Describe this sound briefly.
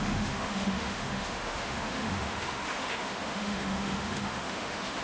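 Steady rain falling, an even hiss of drops.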